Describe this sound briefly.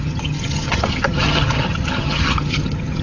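Chopped cauliflower, carrot and celery being mixed by hand in a plastic basin, with wet rustling and water splashing and trickling, over a steady low rumble.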